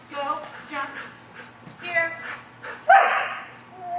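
A dog barking and yipping in short, repeated calls, with the loudest, harshest bark about three seconds in.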